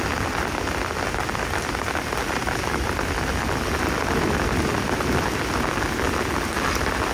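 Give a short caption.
Storm rain falling steadily and splashing on the ground, with scattered sharper drop impacts standing out.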